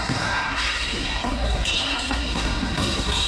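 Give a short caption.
Basketball game in an echoing gym: a ball bouncing on the court and sneakers squeaking on the floor as players run, several short high squeaks, over indistinct spectators' voices.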